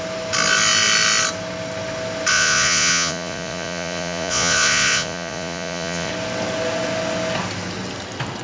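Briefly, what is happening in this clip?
Arterki MF127B automatic saw blade grinding machine sharpening a circular saw blade tooth by tooth.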